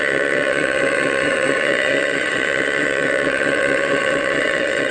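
Scale RC hydraulic excavator (a model Hitachi Zaxis 330) running as it works its arm and bucket: a steady mechanical whine over a fast, even throb.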